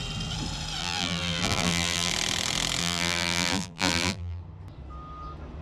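Cordless impact driver driving a screw into pressure-treated lumber. The motor whines up for about two seconds, then hammers rapidly for about two seconds as the screw seats, followed by a short second burst. A low steady hum sits underneath.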